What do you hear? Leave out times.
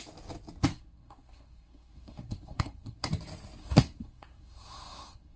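Cat gnawing and biting at a cardboard box: irregular crunching clicks and crackles of teeth tearing at the cardboard edge.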